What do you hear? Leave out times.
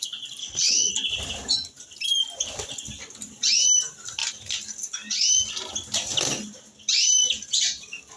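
Caged finches, canaries and a greenfinch, fluttering their wings in the cage.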